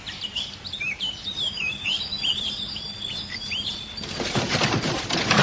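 Small birds chirping, a run of short quick chirps. About four seconds in, a louder clattering starts up.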